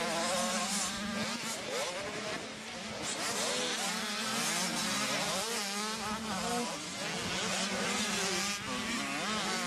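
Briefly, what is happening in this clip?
Motocross bikes racing on a dirt track, several engines overlapping as they rev up and down through the gears, their pitch rising and falling continually over a steadier engine drone.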